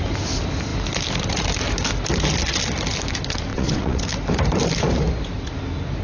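Clear plastic bag crinkling and crackling as hands untie its knotted neck and pull it open, loudest a little before the end of the handling, then it dies down about four and a half seconds in.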